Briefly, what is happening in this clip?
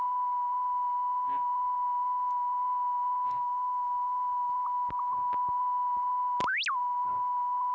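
Steady 1 kHz sine test tone filling the audio track of old silent news film.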